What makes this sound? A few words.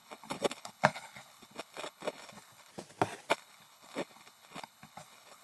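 embroidery needle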